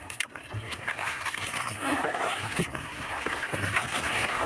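Sea water splashing and lapping against the hull of a boat, a steady rushing wash that grows a little louder in the second half.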